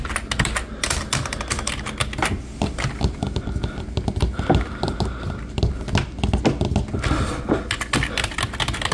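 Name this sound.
computer keyboard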